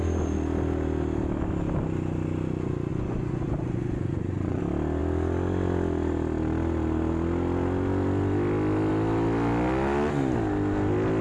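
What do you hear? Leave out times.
Viar Cross X 200 ES dirt bike's single-cylinder four-stroke engine with an aftermarket GP7 exhaust, pulling under way: the engine note climbs as it accelerates and drops back at each gear change.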